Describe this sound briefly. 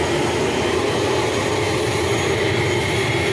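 ATR 72-600 turboprop engine running steadily.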